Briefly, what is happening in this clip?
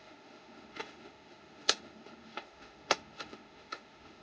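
Pen and paper mailing envelope being handled at a counter: scattered sharp clicks and taps.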